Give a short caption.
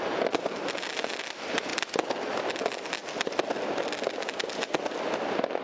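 Aerial fireworks display: shells bursting overhead in a dense, unbroken run of bangs and crackling.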